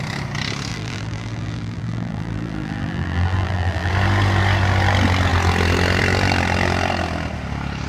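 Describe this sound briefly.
Sport quad ATV engine revving hard as it plows through creek water and mud.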